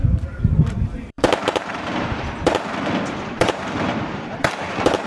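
Assault rifles firing blank cartridges: a quick cluster of about four sharp reports, then single shots roughly once a second and a close pair near the end, each with a short echo off the buildings.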